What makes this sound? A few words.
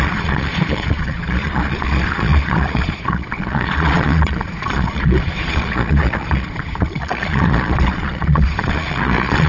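kayak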